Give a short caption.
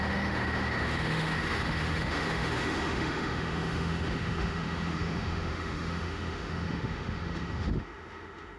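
Northern Class 158 diesel multiple unit running past on its underfloor diesel engines: a steady engine drone that builds as the train draws level and eases as it pulls away.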